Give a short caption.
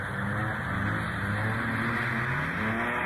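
BMW drift car's engine revving hard through a slide.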